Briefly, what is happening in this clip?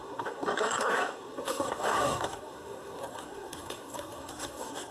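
Metal parts of an old Briggs and Stratton single-cylinder engine being handled and fitted together: scattered clicks and clinks of the piston, connecting rod and crankshaft against the cast block.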